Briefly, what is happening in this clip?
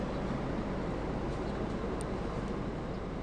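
Steady running noise inside a coach bus's passenger cabin.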